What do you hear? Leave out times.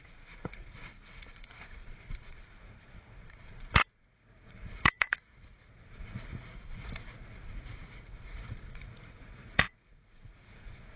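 Mountain bike rolling fast down a gravel trail: tyre noise and the rattle of the bike over the rough surface.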